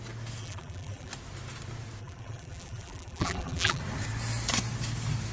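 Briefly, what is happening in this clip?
Hands handling paper card and a sheet of carbon-fibre-pattern vinyl on a cutting mat: scattered rustles, taps and small sharp clicks.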